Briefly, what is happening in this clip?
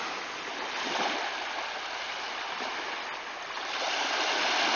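Small waves washing onto a pebbly shore.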